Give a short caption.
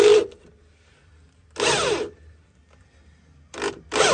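Electric drill boring through the car's sheet-metal floor panel.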